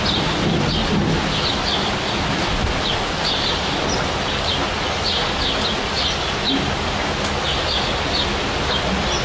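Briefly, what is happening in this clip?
Steady rain falling on tree leaves, with small birds chirping over it in quick runs of short high notes throughout.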